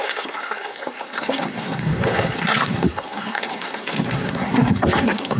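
Water splashing and lapping around a small boat, with a few sharp knocks about five seconds in.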